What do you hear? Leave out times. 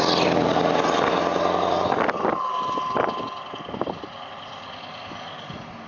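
Scania truck with a box trailer approaching and driving past.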